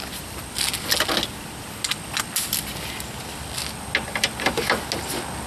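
Scattered metallic clinks and clicks of hand tools, a socket wrench with an extension being handled and brought to the condenser's mounting bolt.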